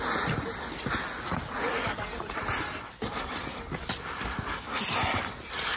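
Footsteps on a snow-dusted stone path, faint irregular steps about twice a second, with a short hiss about five seconds in.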